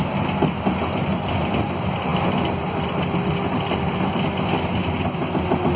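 Cabin noise of a Scania K280UB city bus under way: the rear-mounted Scania DC09 five-cylinder diesel's steady low drone mixed with road noise. A faint steady whine joins about halfway through.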